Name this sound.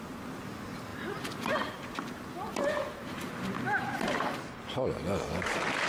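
tennis ball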